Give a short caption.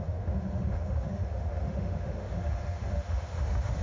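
Wind buffeting the microphone of a moving bicycle, a heavy, uneven low rumble.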